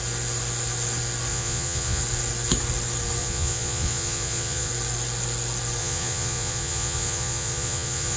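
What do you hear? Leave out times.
A steady mechanical hum with a high-pitched whine over a low drone, level throughout.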